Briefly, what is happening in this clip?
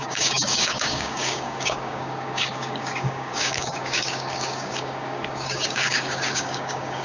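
Panini Chronicles soccer trading cards and their plastic sleeves being handled: faint, irregular rustles, slides and clicks as cards are shuffled through and slipped into sleeves, over a faint steady hum.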